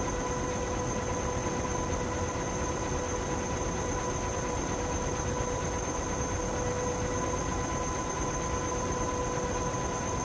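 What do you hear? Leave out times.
Steady aircraft engine noise: an even rushing with a constant whine held at a few fixed pitches.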